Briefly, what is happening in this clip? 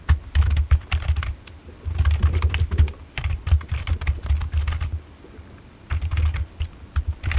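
Typing on a computer keyboard.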